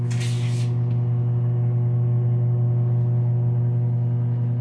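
Steady low electrical hum with a few fainter, higher overtones, and a brief hiss about half a second in.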